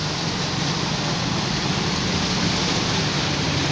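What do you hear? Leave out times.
Motorbikes and an auto-rickshaw driving through a flooded street: their engines run under a steady wash of water splashing and churning around the wheels.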